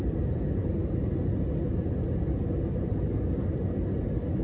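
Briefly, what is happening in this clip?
Steady low rumble of jet airliner cabin noise during descent, engine and airflow heard from a window seat over the wing.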